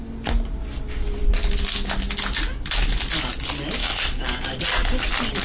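A foil trading-card pack wrapper being torn open and crinkled by hand, a quick irregular crackle that thickens about one and a half seconds in.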